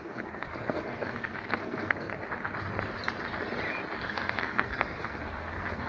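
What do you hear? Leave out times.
Footsteps on a dry dirt-and-gravel trail, a steady run of small crunches and ticks, with a few short bird chirps.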